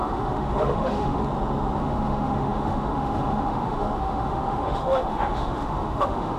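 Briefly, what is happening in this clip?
Steady road and engine noise inside a moving car's cabin on a dual carriageway, picked up by a dashcam's microphone, with faint voices underneath.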